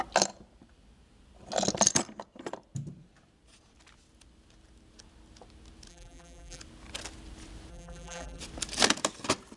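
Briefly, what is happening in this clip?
Spanners, small metal parts and cables clinking and rattling against a hard plastic tool case as they are handled, in irregular bursts of clatter.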